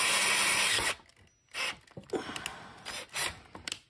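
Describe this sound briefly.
Cordless drill running steadily as an 8.5 mm bit cuts into a Kohler engine's aluminium crankcase.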